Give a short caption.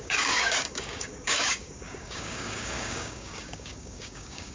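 Steel trowel scraping cement mortar against the edges of ceramic wall tiles and the concrete wall, in repeated scraping strokes.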